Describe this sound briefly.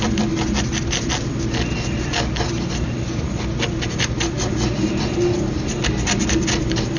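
Pencil scratching faintly on paper in runs of quick, short shading strokes.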